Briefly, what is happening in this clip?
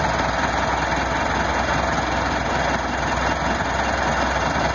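1913 Studebaker's engine idling steadily.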